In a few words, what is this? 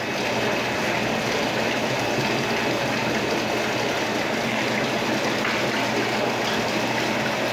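chachalaca chick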